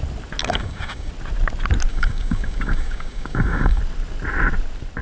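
Lake water sloshing and lapping against a waterproof camera at the waterline, with a low rumble, sharp clicks and knocks on the housing, and a few short splashing hisses in the second half.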